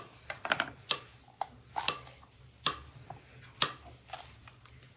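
Irregular light knocks and clicks of kitchen utensils and dishes being handled, about a dozen in a few seconds. The sharpest comes about two-thirds of the way through.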